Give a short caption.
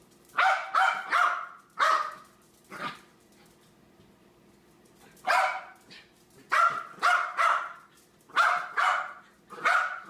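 Jack Russell Terrier barking excitedly at a laser-pointer dot, in quick clusters of two or three sharp barks with short pauses between them.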